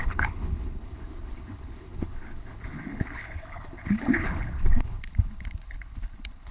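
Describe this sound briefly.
Muffled underwater sound of a camera held below the surface: water sloshing and gurgling against the housing.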